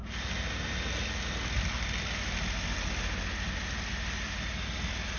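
A motor vehicle's engine idling steadily, with a deep rumble under an even hiss. It cuts in suddenly at the start and holds level without revving.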